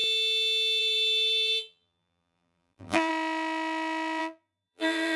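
Motorcycle horn tests: the Yamaha R3's stock horn sounds one steady, fairly high note for about two seconds. After a pause, a lower-pitched horn blast lasts about a second and a half. Then the stock horn and a Wolo Big Boy Max electric air horn blow together in a louder two-tone blast.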